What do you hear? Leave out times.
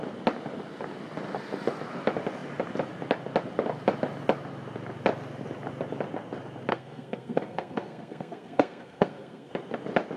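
Fireworks and firecrackers going off nonstop at many distances.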